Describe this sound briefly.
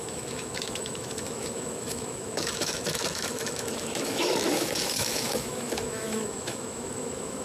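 Honeybee swarm buzzing steadily.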